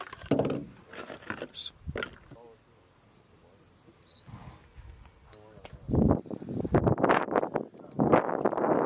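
Clicks and rattles of fishing lures and tackle being handled in a tackle bag, with a few brief high chirps about three seconds in. A louder, noisy rustle takes over in the last three seconds.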